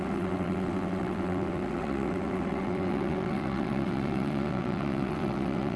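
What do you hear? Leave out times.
Heavy diesel engine of a Liebherr crawler crane running steadily under load with a constant drone while counterweight slabs are hoisted on chains.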